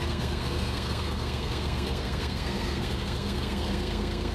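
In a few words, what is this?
car engine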